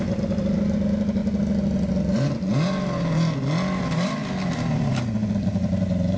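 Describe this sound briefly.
Quad bike engine revving up and down in quick, repeated throttle blips.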